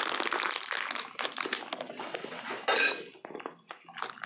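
An eating utensil clinking and scraping against a dish. Dense clicking for about the first two seconds, a short scrape about three seconds in, then scattered light clicks.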